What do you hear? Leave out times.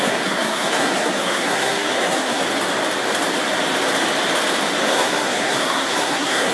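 Lionel O-gauge toy train running on three-rail track: a steady rushing noise of its wheels and motor.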